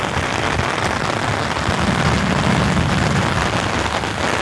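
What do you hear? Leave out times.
Steady rain falling and pattering on an umbrella overhead, a dense hiss of drops.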